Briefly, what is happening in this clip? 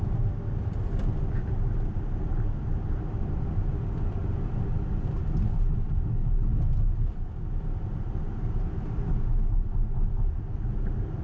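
Steady low road and tyre rumble inside the cabin of a moving Tesla Model X 100D, an all-electric SUV.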